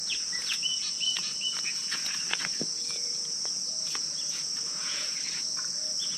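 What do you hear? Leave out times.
Steady high-pitched chorus of crickets with several short bird chirps, and scattered clicks of split firewood sticks being knocked together as they are stacked.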